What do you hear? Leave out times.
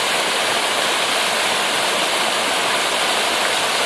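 Shallow stream flowing over rock: a steady rush of running water.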